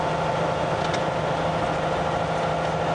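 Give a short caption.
Kenworth semi truck's diesel engine running steadily, with road noise, heard from inside the cab at an even drone.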